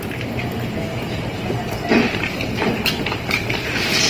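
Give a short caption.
Close-up eating sounds of a man chewing and sucking on spicy chicken feet adobo with rice, eaten by hand: soft wet smacks and small clicks.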